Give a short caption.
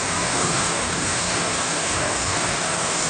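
Steady hiss and hum of a CapSnap 5-gallon water bottling line running.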